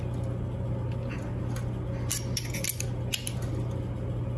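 Light metallic clicks and clinks of a 12 mm wrench working the nut of a push-in tremolo-arm collar as it is tightened onto a Floyd Rose bridge: a handful of sharp ticks bunched in the middle, over a steady low hum.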